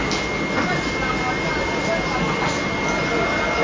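Outdoor market ambience: faint chatter of voices over a steady background noise, with a thin, steady high-pitched tone running through it.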